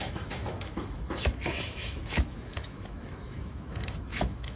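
Large flat hoof knife paring a donkey's hoof wall, the blade cutting down through the horn onto a rubber-topped stand. Several sharp crunching cuts come at uneven gaps of about a second, the loudest near the middle.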